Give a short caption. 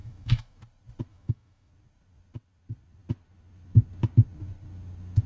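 Scattered, irregular clicks and taps of a computer mouse and keyboard, about a dozen.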